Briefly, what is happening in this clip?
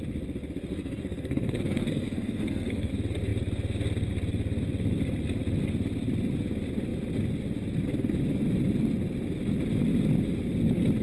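Motorcycle engine running steadily while riding a rough dirt track, with a heavy rumble of noise in the low end.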